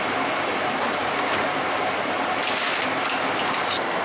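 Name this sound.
kitchen noise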